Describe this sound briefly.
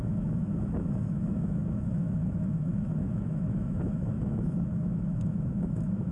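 Loud, steady wind buffeting on a bike-mounted camera's microphone, with the rumble of road-bike tyres on asphalt, during a group road race at about 20 mph.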